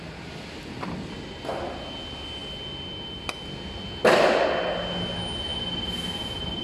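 Hand-tool work on an electric scooter's metal stem tube: a sharp click, then a loud knock about halfway through that rings off over a second, with a steady high whine in the background.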